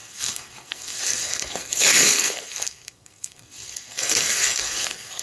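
Rustling and crackling of dry leaves and brush being disturbed, in irregular bursts, loudest about two seconds in.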